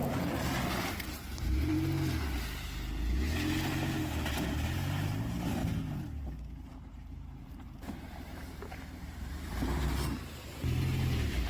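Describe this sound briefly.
Chevrolet Uplander minivan's engine driving off-road, revving up and dropping back several times, with a couple of sudden breaks in the sound.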